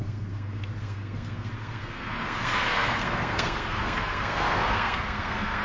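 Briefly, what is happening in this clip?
A steady low hum.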